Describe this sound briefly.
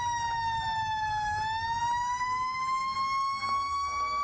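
Fire truck sirens sounding as the trucks pass.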